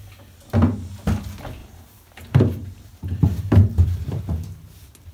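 A person stepping onto and shifting weight on an acrylic shower tray: a few dull, irregular thuds and knocks, closer together in the second half, as a silicone-repaired floor crack is loaded to check whether it separates.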